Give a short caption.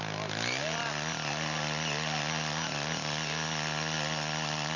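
Small gasoline engine of a CY80 mini garden tiller running steadily as its tines churn the soil.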